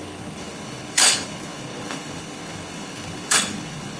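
Two sharp clacks, the first louder and the second about two seconds later: relays in a home-built relay computer's ALU switching as results are gated out to the data bus and the condition register is loaded.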